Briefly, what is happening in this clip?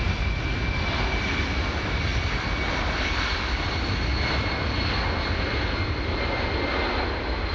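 Four Pratt & Whitney F117 turbofan engines of a Boeing C-17A Globemaster III at takeoff thrust during the takeoff roll: a loud, steady high whine over a deep rumble.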